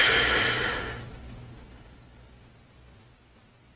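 A person breathing out once, an audible breathy exhale about a second long that fades away, followed by near silence.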